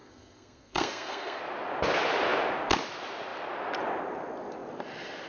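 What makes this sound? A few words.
rifle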